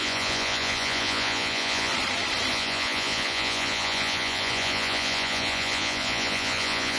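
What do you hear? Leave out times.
Vertical band saw mill running steadily, sawing lengthwise through a hard acacia log with an even, unbroken noise.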